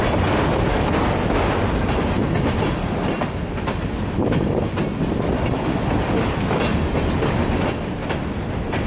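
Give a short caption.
Freight train's autorack and covered hopper cars rolling past: steel wheels clicking over the rail joints over a steady rumble and rattle of the cars.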